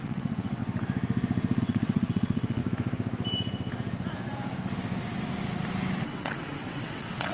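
A motorcycle engine puttering past at low speed. Its rapid, even firing beat grows louder to a peak one to two seconds in, then fades away.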